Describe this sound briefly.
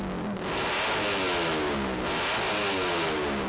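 Yamaha Sniper 150 engine built up to 186cc with a UMA 62mm big-bore block and head, a single-cylinder four-stroke, being revved through its aftermarket exhaust. Quick throttle blips come first.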